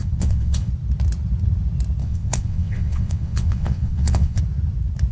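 Campfire of split firewood logs crackling: irregular sharp snaps and pops, several a second, over a low steady rumble.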